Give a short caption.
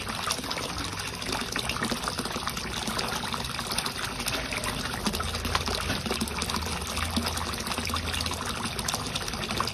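Water trickling and splashing steadily into a koi pond.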